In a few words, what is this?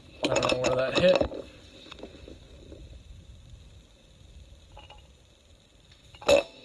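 air rifle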